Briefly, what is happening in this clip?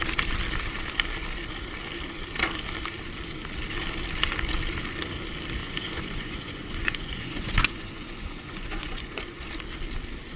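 Mountain bike rolling fast down a dirt and gravel track: a steady rush of tyres on the loose surface and the bike rattling, with sharp knocks now and then as it hits bumps.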